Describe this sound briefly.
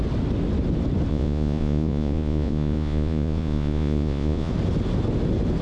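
Car driving along a road: a steady low rumble of road and wind noise.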